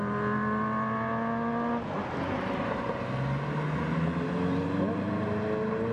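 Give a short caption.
Large-displacement motorcycles revving and pulling away. The engine pitch climbs, drops back and climbs again as the riders shift up through the gears.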